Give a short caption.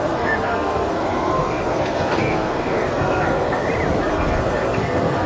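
Boeing 737 MAX jet engines at go-around power, a steady roar heard from beside the runway.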